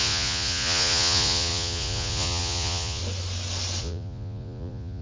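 C58 steam locomotive venting steam: a loud, steady hiss that starts right away and cuts off suddenly about three and a half seconds in, over a steady low hum.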